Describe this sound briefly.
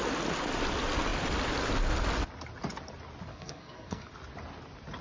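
Mountain creek water rushing steadily through gaps in snow and ice, a continuous even noise.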